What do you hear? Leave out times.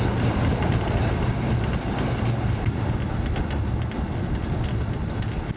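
Steam locomotive under way with its train, heard from on board.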